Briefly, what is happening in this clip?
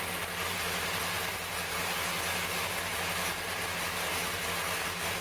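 434 cubic-inch small-block Chevrolet V8 racing engine running on an engine dynamometer, holding a steady, unchanging speed throughout.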